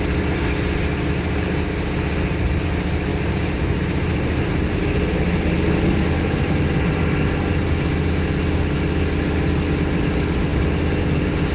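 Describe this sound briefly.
AKN diesel multiple unit's diesel engine running steadily with a loud low drone and a thin high whine.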